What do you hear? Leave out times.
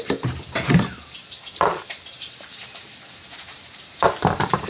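Plastic containers and a rubber feed bowl being picked up, set down and knocked together, with plastic bags rustling: a run of irregular knocks and clatter.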